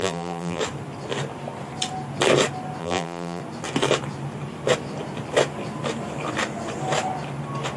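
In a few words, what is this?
eating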